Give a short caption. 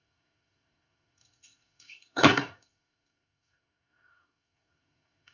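Small repair tools being handled on a work table.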